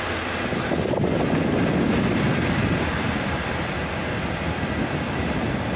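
Steady rushing and buffeting air from an electric fan blowing close by, swelling about half a second in.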